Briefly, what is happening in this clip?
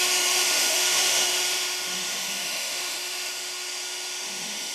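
Cordless drill spinning a bristle drill brush against a car carpet floor mat: a steady motor whine over the scrubbing hiss of bristles on carpet fibres, agitating carpet cleaner into the pile.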